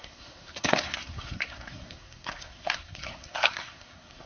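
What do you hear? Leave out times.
Feet wading through shallow muddy water, with irregular splashes and sloshes.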